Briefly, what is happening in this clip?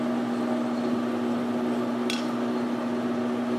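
Precision Matthews 12x36 metal lathe running steadily at 135 RPM with an even hum while a high-speed-steel parting blade cuts into a steel bar.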